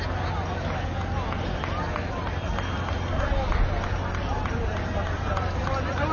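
Indistinct chatter of spectators, with no one voice clear, over a steady low hum.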